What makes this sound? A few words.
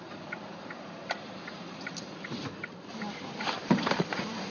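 voices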